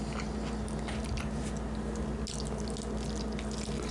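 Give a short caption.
Close-miked eating of a bacon cheeseburger and fries: a run of small clicking, crunching bites and chewing over a steady low hum.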